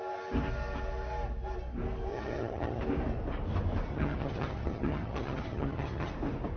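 Toy steam train sounding a two-blast steam-whistle chord, then chugging and clattering along plastic track with a low steady rumble under it.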